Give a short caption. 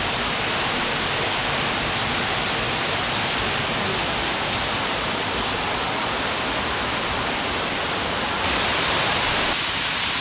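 Steady rushing and splashing of a man-made waterfall pouring into a pool close by. It shifts slightly in tone a few times.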